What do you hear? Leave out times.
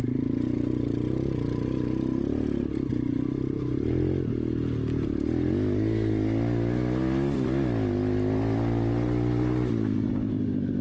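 Engine of a cheap 125cc KXD motocross bike under way.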